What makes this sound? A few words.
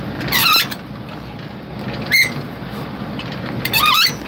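landing gear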